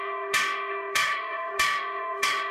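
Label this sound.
improvised bell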